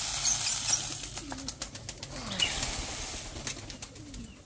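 Domestic pigeons in a loft: a burst of wing flapping in the first second, then several low, falling coos and scattered short clicks as the flock moves about.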